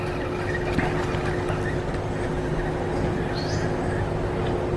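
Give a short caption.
Small, cheap spinning reel on an ultralight rod being cranked.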